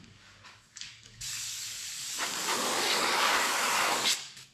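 Airbrush air hissing for about three seconds, beginning about a second in and turning louder and fuller about a second later. Air is being blown back into the airbrush's white paint bottle to bubble and mix paint that has sat unused, before spraying.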